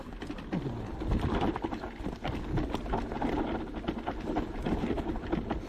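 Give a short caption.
Merida eOne-Sixty electric mountain bike ridden over rough trail: tyre noise with a continuous clatter of knocks and rattles from the bike.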